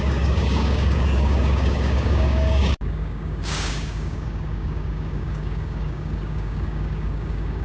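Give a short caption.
Diesel cargo truck engine idling close by with a steady low rumble.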